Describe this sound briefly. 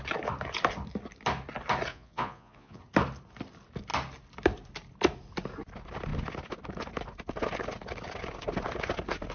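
A fork stirring and mashing a wet mix of minced fish, bread and raw egg in a bowl.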